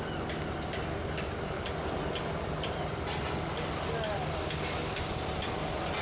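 Diesel engine of a lorry-mounted crane running steadily, a low even drone.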